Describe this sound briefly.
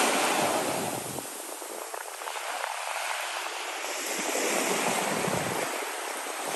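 Small Gulf of Mexico waves breaking and washing up a sand beach.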